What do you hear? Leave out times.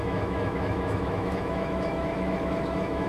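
Steady drone of the EMD SD60 locomotive's two-stroke V16 diesel running, heard from inside its toilet compartment.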